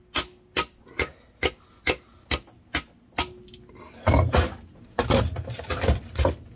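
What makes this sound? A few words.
hammer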